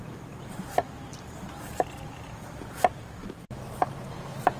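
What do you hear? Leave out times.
Kitchen knife chopping vegetables on a round wooden chopping block.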